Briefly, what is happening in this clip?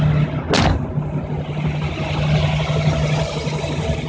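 Oldsmobile Holiday 98's Rocket V8 idling steadily.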